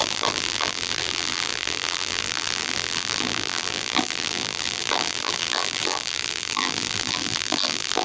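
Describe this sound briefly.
Egg fried rice frying with a steady sizzle in an aluminium wok while a metal spoon stirs and scrapes it, clinking sharply against the wok many times.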